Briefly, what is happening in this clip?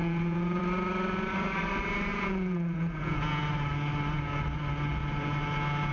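Racing go-kart engine heard up close, running at high revs, its pitch climbing slowly as it accelerates down the straights.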